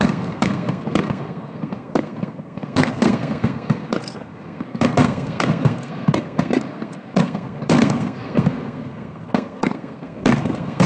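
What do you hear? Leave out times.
Aerial fireworks display.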